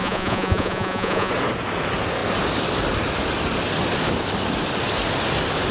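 Sea surf washing over shoreline rocks: a loud, steady rushing noise.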